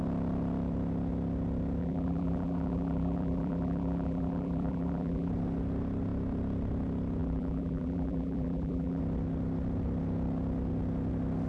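Triumph Scrambler 1200 XC's parallel-twin engine and exhaust at a steady highway cruise: a loud, constant drone that holds one pitch throughout.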